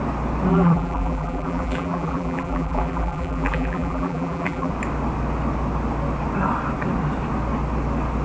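A steady background hum and hiss, with a spoon clicking lightly a few times against a cup of oatmeal and a short hummed "mm" about half a second in.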